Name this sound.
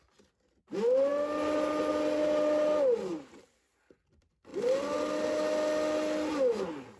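immersion blender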